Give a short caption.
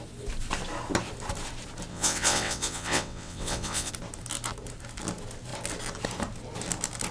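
White plastic LEGO plates clicking, scraping and rattling against each other as they are handled and bent in a long strip.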